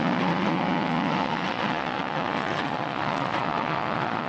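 Steady rush of traffic on a long elevated highway bridge, with a vehicle's low hum fading out about one and a half seconds in.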